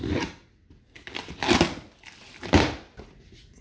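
Knife slitting the packing tape on a cardboard box and the flaps being pulled open: short rasping, tearing bursts, the two loudest about a second apart near the middle.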